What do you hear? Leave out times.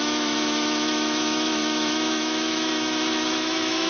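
DJI Phantom 2 quadcopter's electric motors and propellers whining steadily in flight, heard from the camera on the drone itself, the pitch shifting slightly a few times as the motor speeds change.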